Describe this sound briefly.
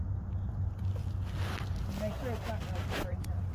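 A steady low rumble with a handful of sharp clicks and knocks.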